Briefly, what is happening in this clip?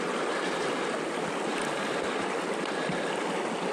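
Shallow mountain creek water rushing steadily around the legs of a wading angler. Hands working in the water make small splashes.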